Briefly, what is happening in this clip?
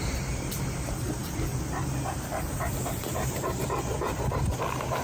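Great Dane panting, with scattered light scuffs and clicks of paws on dry dirt and leaves.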